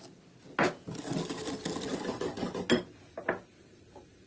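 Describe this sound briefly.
Kitchen utensils clinking and knocking against a glass mixing bowl.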